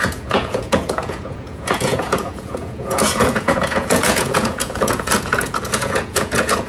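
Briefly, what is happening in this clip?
Metal and plastic kitchen utensils clinking and clattering against each other and the drawer's utensil rack as they are handled and lifted out.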